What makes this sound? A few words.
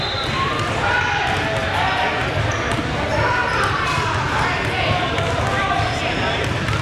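buzzer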